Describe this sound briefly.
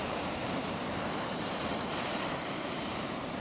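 Pacific Ocean surf breaking and washing up a sandy beach, a steady rush of water that swells as each wave comes in.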